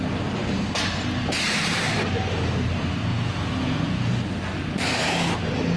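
A lifter breathing out hard twice, about three and a half seconds apart, while pulling reps of seated cable rows, with a short click about a second in.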